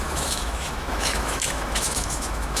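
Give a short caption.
A dollar bill rustling and crackling as fingers fold and crease it into an origami flapping bird, in many short sharp clicks over a steady hiss.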